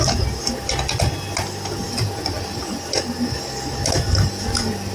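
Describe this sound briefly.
Irregular small clicks and taps of a toy box truck being handled: its plastic rear doors being swung and snapped shut and the model knocking lightly in the hands.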